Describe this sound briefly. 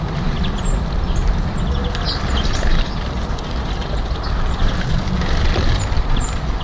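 A Eurasian red squirrel shelling and rummaging through sunflower seeds in a wicker feeder, heard as rapid small clicks and crackles. A few high, brief bird chirps and a low wind rumble sit underneath.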